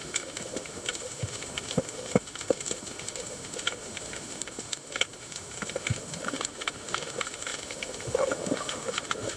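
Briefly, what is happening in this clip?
Underwater ambience picked up by a camera in its housing: a dense, irregular crackle of small clicks over a steady hum.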